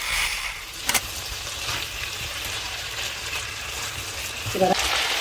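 Beef and potato curry sizzling steadily in a nonstick wok while it is stirred with a silicone spatula, with a couple of sharp clicks, one right at the start and one about a second in.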